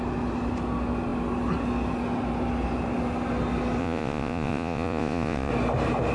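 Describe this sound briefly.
Metro-North M8 electric multiple-unit train approaching and getting louder.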